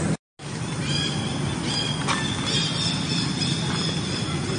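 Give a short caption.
Baby monkey crying in thin high-pitched calls, held notes and short arching squeaks, over a steady background hiss.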